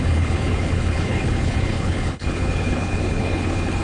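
Steady room tone: a constant low hum with faint hiss. It drops out for an instant a little over two seconds in, where the recording is cut.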